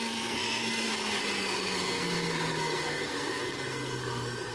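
Breville centrifugal juicer's motor spinning down after being switched off: a steady whir whose pitch starts falling about one and a half seconds in and keeps dropping as it slowly gets quieter.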